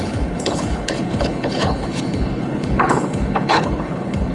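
Steel dies being taken out of a hand press and handled: scattered small metallic clicks and clinks, a few near the start and two louder ones about three seconds in, some with a brief light ring.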